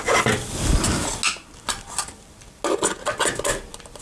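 Light clicks, taps and scrapes of a clear acrylic 3D illusion lamp panel being handled against its black plastic base. There is a quiet pause a little past halfway, then a cluster of clicks.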